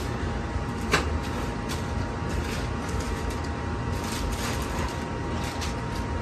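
Plastic packaging crinkling and parts being handled on a table, with a single knock about a second in, over a steady low background hum.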